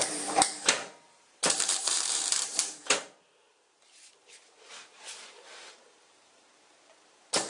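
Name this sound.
welder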